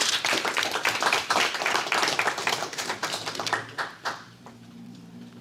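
Audience applauding, a dense run of hand claps that fades out about four and a half seconds in, leaving a faint, steady low hum.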